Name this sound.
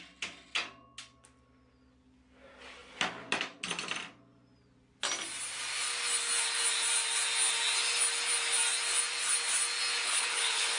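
angle grinder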